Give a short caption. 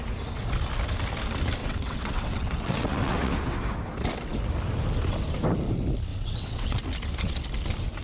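Mountain bike riding fast down a dirt trail, heard from a camera on the bike or rider: wind buffeting the microphone over the rattle of the bike and tyres rolling on loose dirt.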